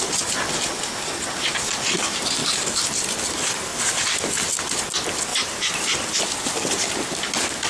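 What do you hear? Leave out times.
Norwich terrier puppies playing together: scuffling, with many quick light clicks and scratches scattered all through.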